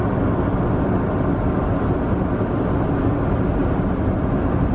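Steady low rumble of road and tyre noise heard inside the cabin of a moving car, even in level throughout.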